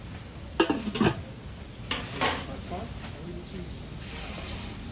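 Meat, halloumi and vegetables sizzling on a hot flat-top griddle, a steady frying hiss. Sharp clattering scrapes of a utensil on metal cut in about a second in and again about two seconds in.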